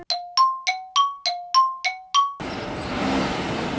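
A ringing metal bell chime struck eight times in quick succession, alternating between two notes, just after a piano piece ends. It is followed by steady outdoor street noise.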